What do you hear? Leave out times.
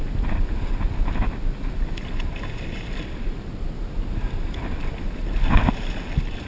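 A hooked trout splashing at the surface in several short bursts.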